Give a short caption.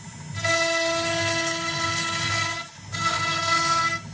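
CNC router milling plywood.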